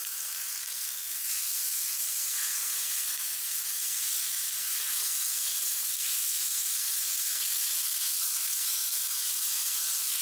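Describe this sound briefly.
Spice-rubbed beef steaks searing in hot oil in a cast-iron skillet, a steady hissing sizzle.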